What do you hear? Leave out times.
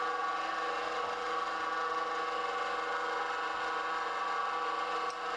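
Carba-Tec benchtop milling machine starting up.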